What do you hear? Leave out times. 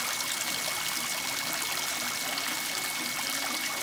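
Water splashing and trickling steadily in a tiered metal garden fountain, spilling over the rims of its scalloped bowls into the basin below.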